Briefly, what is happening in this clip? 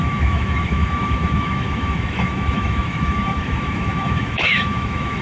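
Airliner cabin noise in flight.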